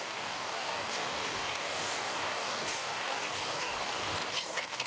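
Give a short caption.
Steady rushing noise of falling water from a waterfall.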